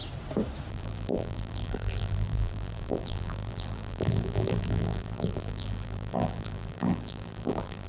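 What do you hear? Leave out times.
Scattered light clicks and knocks from things being handled at a small metal barbecue grill.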